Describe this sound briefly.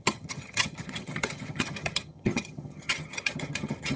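Hands crinkling and tapping a pink, crinkly material on a glass tabletop: a fast, irregular string of sharp clicks and crackles.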